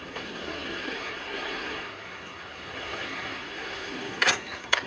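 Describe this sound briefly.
Steel drill bits and taps clinking against each other as they are handled and sorted in a plastic tool case. The sound is a string of sharp metallic clinks.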